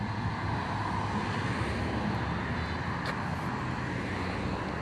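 Road traffic: cars running along the street, with a steady low engine hum under the noise of tyres on the road.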